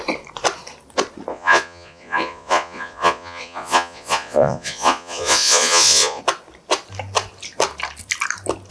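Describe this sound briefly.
Close-miked eating of yukgaejang: wet chewing clicks throughout, broken by several long, loud slurps of noodles and soup.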